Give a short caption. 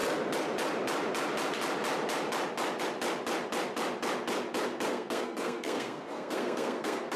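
Sustained automatic gunfire.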